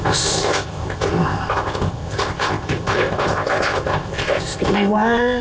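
Scattered light clicks and knocks of stamping supplies being handled and rummaged through, then a brief hummed voice near the end.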